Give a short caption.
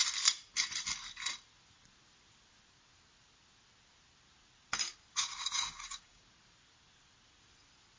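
Pieces of rough opal clinking and scraping against each other and a ceramic dish as they are sifted by hand, in four short clusters of rattling clicks.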